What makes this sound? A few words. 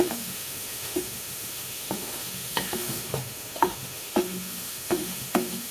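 spatula in pan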